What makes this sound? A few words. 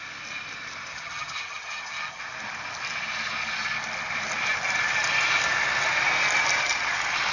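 truck engine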